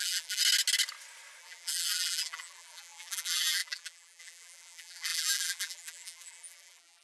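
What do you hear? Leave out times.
Cordless drill driving screws into wood in short bursts: a cluster of quick pulses.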